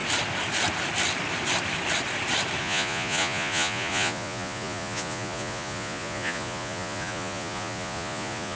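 Raw potato being grated on a metal box grater into a steel bowl: rhythmic rasping strokes, about two a second, which stop about three and a half seconds in. After that, the steady rush of a forest stream.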